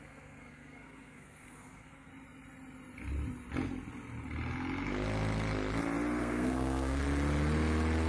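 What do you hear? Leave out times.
Heavy diesel engine revved up and held at high revs under load while a stuck, fully loaded lorry is pushed free.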